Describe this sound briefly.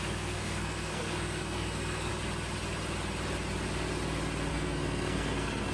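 Band sawmill running steadily as its blade rips lengthwise through a large mahogany log: an even machine hum with a thin high whine.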